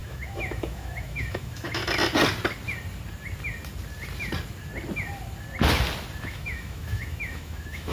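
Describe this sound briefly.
Oil palm harvesting with a long-pole sickle (egrek).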